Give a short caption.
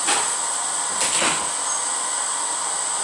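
Steady hiss of water heating toward the boil, broken by four brief knocks or rustles.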